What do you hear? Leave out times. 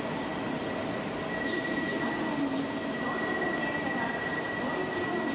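E2-series Shinkansen train running into an underground station platform and slowing to a stop, with a steady high whine over the train's running noise.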